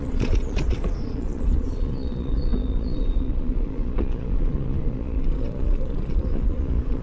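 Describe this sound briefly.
Bicycle rolling over city asphalt, heard from a microphone mounted on the bike: a steady rumble of tyres and road.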